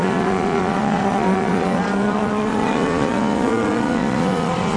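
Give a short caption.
Rally car engine heard from inside the cabin at full stage pace.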